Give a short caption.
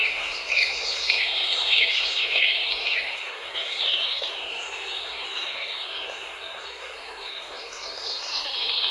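Several birds chirping and singing over a steady outdoor hiss.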